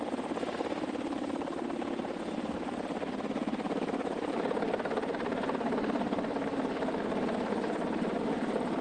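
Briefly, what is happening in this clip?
UH-60 Black Hawk helicopter hovering overhead, its rotor and twin turbine engines running steadily.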